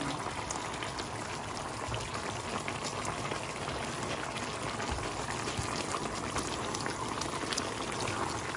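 Chicken asado sauce bubbling in a frying pan over raised heat: a steady simmer with many small pops.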